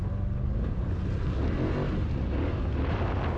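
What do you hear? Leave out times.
CFMoto CForce 1000 ATV's V-twin engine running steadily under way.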